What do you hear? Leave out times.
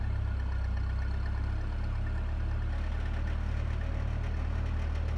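1958 Ferguson FE35 tractor engine starting.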